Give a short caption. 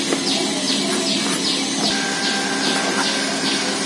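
Knife cutting through a slab of besan mohanthal on a steel plate, with a few light clicks of the blade against the steel.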